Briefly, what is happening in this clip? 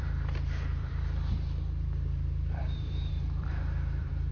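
Steady drone of a high-pressure drain jetter's engine running at a constant pace while its hose works in a flooded stormwater pit, with a few short clicks over it.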